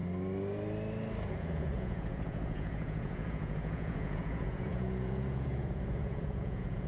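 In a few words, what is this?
motorcycle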